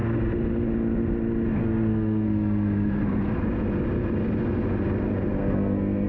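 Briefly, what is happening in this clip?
Motorcycle engine running under way. Its pitch eases down.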